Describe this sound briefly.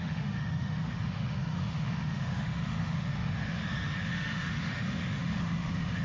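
Jet airliner engines spooling up with a rising whine.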